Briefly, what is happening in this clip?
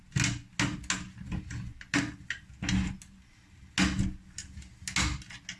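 Irregular clicks and light knocks of electrical wires being handled and pushed into the plastic screw terminals of a DIN-rail emergency-lighting remote-control module, over a low steady hum.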